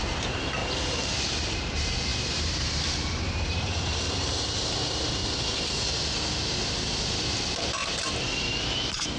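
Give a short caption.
City street traffic ambience.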